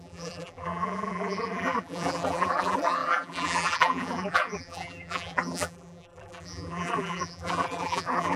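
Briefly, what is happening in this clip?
Jack Russell terriers growling in play as they tug at a soft toy rabbit, the growling rising and falling with only short breaks.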